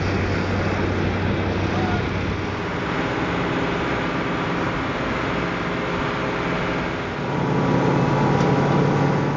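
Steady running of cargo-loading ground equipment engines: a low mechanical hum that shifts in pitch a couple of times, grows louder near the end, then drops off suddenly.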